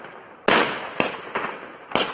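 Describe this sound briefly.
A 25-shot firework cake firing its shots one after another.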